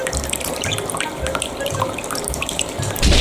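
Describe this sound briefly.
Water dripping and trickling from a bird drinking fountain's spout into its plastic bowl: a run of small, quick drips.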